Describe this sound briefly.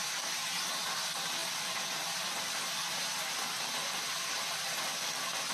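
Chicken feet sizzling and bubbling in a reducing soy sauce and brown sugar glaze in a pan, a steady hiss.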